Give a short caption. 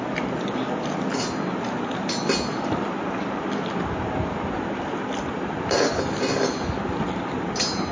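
Eating rice by hand from a plate: scattered short clinks and taps from fingers, bangles and the plate as the rice is mixed.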